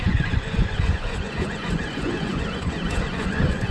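A conventional fishing reel being cranked, its gears giving a faint repeating whir. Wind buffets the microphone underneath it.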